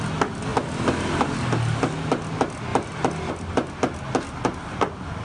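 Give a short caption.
Steady traffic and vehicle engine noise, opened by a brief burst of TV-static sound with a beep.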